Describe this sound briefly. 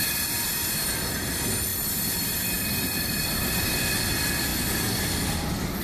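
Freight train of tank cars rolling past close by: a steady rumble of steel wheels on the rails with a thin, high squeal from the wheels.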